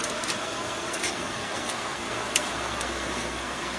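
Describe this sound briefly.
Steady fan-like noise, with faint crinkling of aluminium foil as hands press ground-meat stuffing onto a mushroom cap.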